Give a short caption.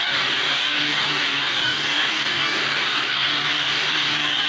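Hexacopter's electric motors and propellers whirring steadily in flight, heard close up from the airframe, with a hum of several steady tones over a high hiss.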